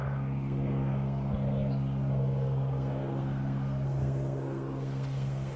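Large 3D-printed RC Spitfire model's electric motor and propeller running at a steady cruise throttle, a constant-pitch buzz with no change in speed.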